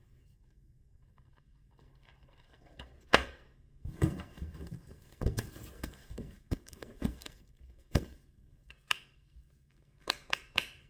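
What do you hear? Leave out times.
Objects being handled indoors.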